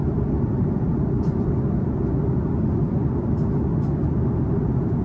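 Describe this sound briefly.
Steady cabin noise inside an Airbus A330 climbing after takeoff: the engines and rushing air make an even, low roar, with a few faint ticks over it.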